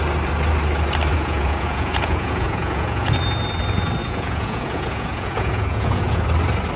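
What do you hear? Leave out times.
Mahindra Arjun Novo 605 DI-i tractor's diesel engine running steadily with a deep hum as the tractor drives, heard from the driver's seat.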